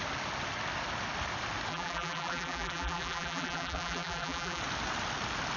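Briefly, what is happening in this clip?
Many water jets of a large public fountain falling and splashing into its basin: a steady hiss.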